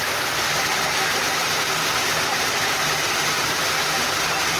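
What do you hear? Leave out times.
A flock of young Light Sussex chickens peeping and chirping in short calls.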